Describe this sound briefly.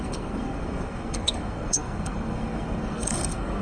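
Caged European goldfinch calling: short, sharp, high chirps, some single and some in quick clusters of three or four, scattered through, over a faint steady low background noise.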